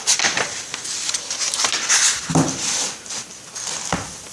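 Pages of a paper notebook being flipped back, rustling, with several light knocks and taps as the pages and notebook are handled.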